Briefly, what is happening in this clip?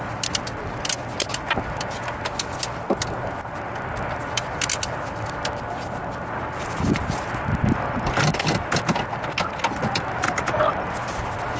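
Scattered light metallic clicks and clinks over a steady low hum.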